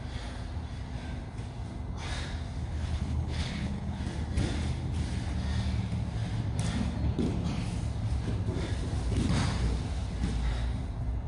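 Two people grappling on gym mats: heavy breathing and scuffling, with a few thumps on the mats, the loudest about nine and a half seconds in.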